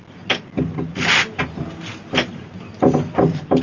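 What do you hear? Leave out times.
Cloth rubbing across a whiteboard to erase it.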